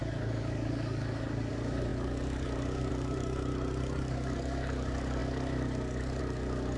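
Quad bike (ATV) engine running at a steady, even pitch.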